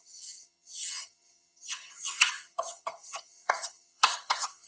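Chalk on a blackboard: two longer scraping strokes as lines are drawn, then a run of short scratches and taps as corner letters are written.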